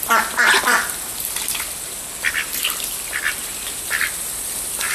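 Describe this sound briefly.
Runner ducks quacking while they feed: short calls in irregular bursts, busiest in the first two-thirds, with quieter spells in between.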